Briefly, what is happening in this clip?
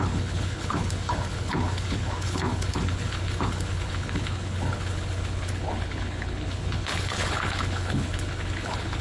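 Shrimp sizzling in oil in a HexClad hybrid stainless-steel pan, over a steady low hum. Scattered sharp clicks come from tongs tapping the pan as the shrimp are turned.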